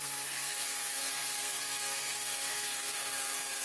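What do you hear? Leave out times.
Corded angle grinder grinding down weld beads on a wood stove's metal body: a steady whine with the disc's grinding hiss as it smooths the welds.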